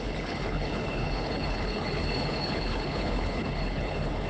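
Norfolk Southern diesel-electric locomotives running light past, a steady rumble of engines and steel wheels on the rails that carries on after the last unit has gone by.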